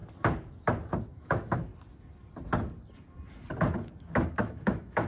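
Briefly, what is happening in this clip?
A rapid, uneven series of some twenty sharp knocks and bangs, as of hard objects being struck or dropped, each dying away quickly.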